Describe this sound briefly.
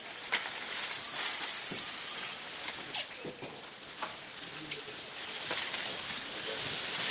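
A troop of black-capped squirrel monkeys calling.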